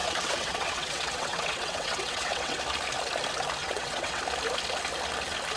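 Steady hiss of flowing water, even and unbroken throughout.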